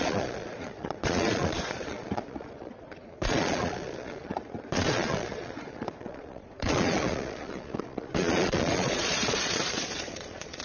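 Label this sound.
fireworks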